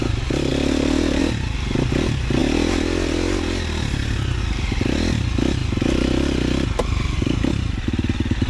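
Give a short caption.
KTM 250 SXF dirt bike's 250 cc single-cylinder four-stroke engine running under load as it is ridden, revs rising and falling, with frequent short knocks and rattles over rough ground.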